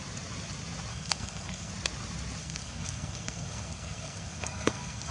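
Steady outdoor hiss with a low rumble, broken by three sharp clicks.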